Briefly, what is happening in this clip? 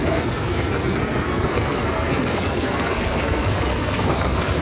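Shallow stream water flowing and trickling over rocks close to the microphone, a steady rushing with no breaks.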